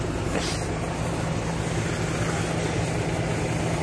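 Isuzu 6HL1 six-cylinder diesel engine idling steadily, with one light knock about half a second in.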